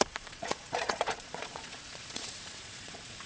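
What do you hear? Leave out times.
Campfire crackling with sharp pops under meat patties sizzling on a wire grill grate.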